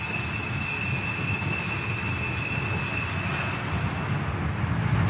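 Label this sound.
bell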